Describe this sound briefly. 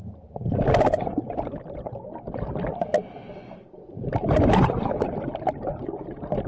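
Scuba diver's breathing through a regulator, heard underwater.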